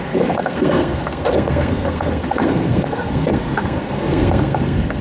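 Irregular light knocks and creaks from a wooden boat dock, over a steady outdoor haze of wind and water.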